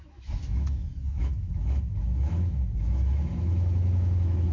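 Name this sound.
truck engine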